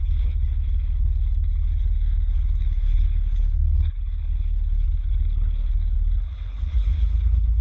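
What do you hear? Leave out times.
Fire rescue truck driving out on an emergency call, its engine and the wind on the outside camera making a heavy low rumble.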